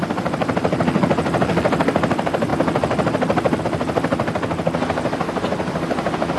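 Helicopter rotors and engine running, a fast even chop of blade beats that cuts in suddenly.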